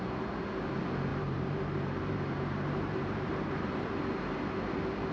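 Berlin U-Bahn train on line U5 drawing slowly into the station, a steady running hum with a constant mid-pitched tone.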